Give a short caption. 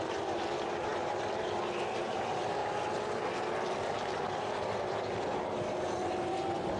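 Several V8 Supercar V8 engines running at racing speed, a steady drone of overlapping engine notes that slowly climb in pitch.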